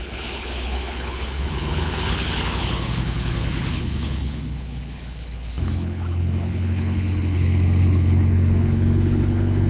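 Car engine running loudly, its pitch climbing gently in the first half. About halfway the sound changes abruptly to a louder, deeper, steady engine drone.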